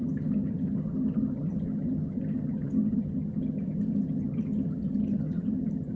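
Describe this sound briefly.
Water running steadily through a rack of fish tanks, over a constant low hum.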